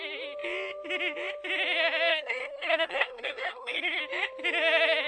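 Continuous high-pitched giggling laughter in quick rippling waves. Under it runs a thin steady tone that shifts pitch a few times.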